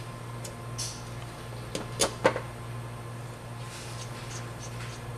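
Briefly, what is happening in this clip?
A few small clicks and taps of a hex screwdriver working screws into a carbon-fibre quadcopter frame.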